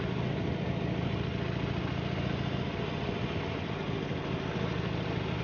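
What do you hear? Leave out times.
Motorcycle engine running steadily.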